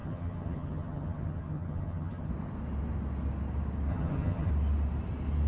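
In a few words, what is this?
utensils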